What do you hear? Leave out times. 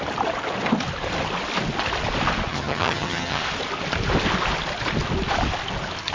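Flat dragon boat paddle blade stroking through seawater beside an outrigger canoe: splashing and rushing water, with wind buffeting the microphone.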